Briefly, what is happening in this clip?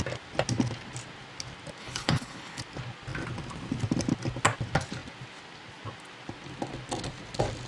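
Irregular clicks, taps and knocks of hard acrylic robot-kit parts being handled and fitted together, a hexapod leg being attached to the body.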